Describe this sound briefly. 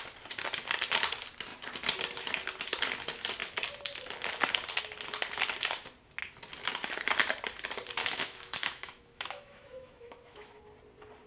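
Paper and packaging crinkled and rustled by hand in two long stretches with a short pause between them.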